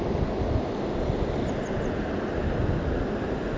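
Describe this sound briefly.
Steady rush of a fast river running over rocks, with wind buffeting the microphone.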